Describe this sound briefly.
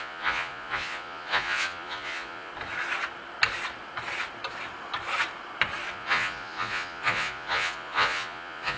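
Steel trowel scraping over dry Grasello Venetian plaster in a steady series of short strokes, spreading gold mica wax across the surface.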